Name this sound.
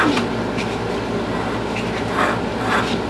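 hand tools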